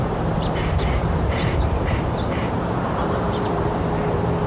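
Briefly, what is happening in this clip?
Northern mockingbird singing: short high notes and phrases, some repeated several times in quick runs, over a steady low rumble with a faint hum.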